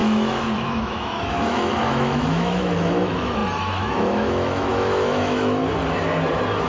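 Max-D monster truck's supercharged V8 revving hard again and again, its pitch swinging up and down as the throttle is worked to rock the truck off its side and back onto its wheels.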